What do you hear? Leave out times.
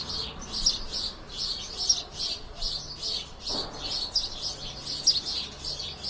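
Birds singing in a steady, dense chorus of quick high chirps, with a faint low rumble underneath.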